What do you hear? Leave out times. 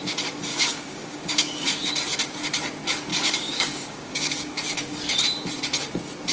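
A marker pen scratching and rubbing across paper as words are written, in short quick strokes with several brief high squeaks. A faint steady hum sits underneath.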